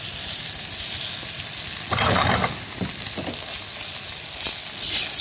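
Flour-coated tofu slices sizzling in hot olive oil in a frying pan as they are turned over, with a brief louder crackle about one and a half seconds in.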